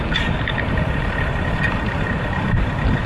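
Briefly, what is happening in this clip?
Mountain bike ridden along a paved path: tyres rolling on asphalt, wind buffeting the microphone, and scattered light clicks and rattles from the bike.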